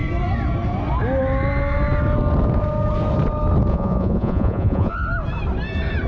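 Wind rushing over the microphone as the ride swings high, with several riders' long drawn-out screams overlapping, one rising in about a second in and held for over two seconds.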